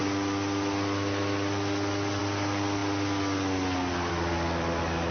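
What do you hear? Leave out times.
Airboat running at speed, its engine and propeller giving a steady drone.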